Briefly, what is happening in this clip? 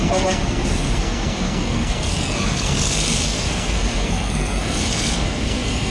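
Road traffic with diesel buses and a jeepney passing close by: a steady engine rumble and tyre noise.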